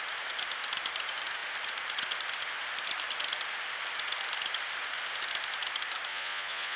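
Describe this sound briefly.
HO scale model freight cars rolling past on sectional track: a steady rattling hiss of many small wheelsets running on the rails, with fast fine clicking throughout.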